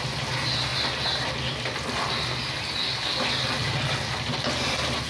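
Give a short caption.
A spatula stirring and scraping chicken pieces coated in spice powder in a non-stick pan.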